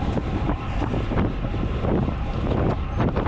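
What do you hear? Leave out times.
Wind rushing and buffeting over the camera microphone of a road bike riding at about 34 km/h, loud and steady with irregular gusts.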